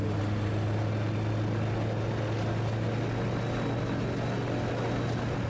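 Just Aircraft SuperSTOL XL's engine and propeller running steadily at ground idle, heard from inside the cabin as a constant low drone with no change in speed.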